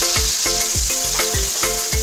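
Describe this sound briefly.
Masala-stuffed okra shallow-frying in a little hot oil in a kadai, sizzling steadily while a slotted steel spoon stirs and turns the pods. A regular low beat with steady tones runs underneath.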